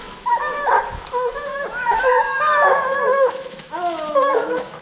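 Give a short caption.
A pack of hunting dogs baying, several voices overlapping in arching, rising and falling calls with no break: hounds that have a wild boar at bay.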